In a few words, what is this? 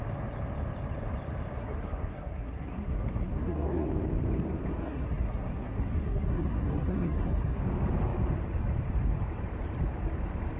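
truck engine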